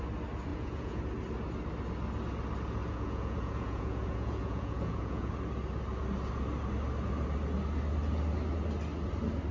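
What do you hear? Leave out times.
GWR InterCity 125 departing: the diesel engines of its Class 43 power cars hum steadily under power while the coaches' wheels rumble over the rails with an occasional knock. The sound grows louder as the rear power car comes level.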